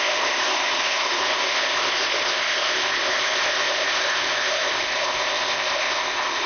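Heavy-duty KitchenAid food processor motor running steadily, puréeing a bowl of steamed carrots, a constant whirring hum with a steady whine.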